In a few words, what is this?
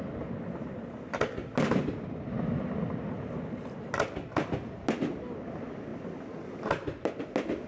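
fireworks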